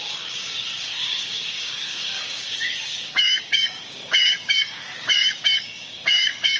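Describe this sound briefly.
Morning chorus of many birds chirping and twittering together.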